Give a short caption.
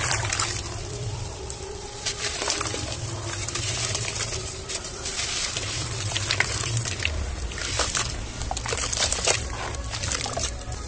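Hands sloshing and squishing soft cement shapes in a basin of cement-clouded water, crumbling them apart underwater, with irregular splashes and squelches.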